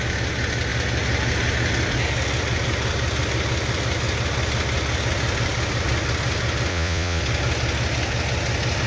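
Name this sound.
fire engine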